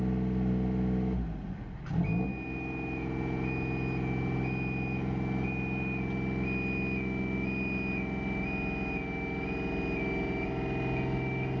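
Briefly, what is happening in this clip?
Upright LX50 4x4 rough-terrain scissor lift, its engine running steadily while the platform lowers.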